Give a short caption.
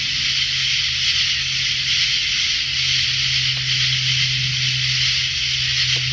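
Steady chorus of night insects: a continuous high buzzing hiss, over a low steady hum.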